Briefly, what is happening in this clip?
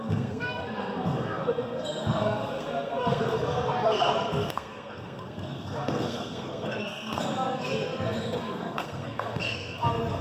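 Badminton doubles rally: racket strikes on the shuttlecock and shoe thuds on the wooden court, echoing in a large gym hall, over indistinct voices.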